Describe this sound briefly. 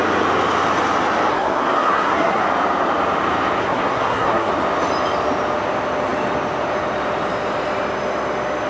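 A Great Western High Speed Train (InterCity 125) moving past along a platform.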